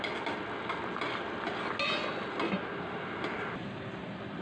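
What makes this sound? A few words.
cookware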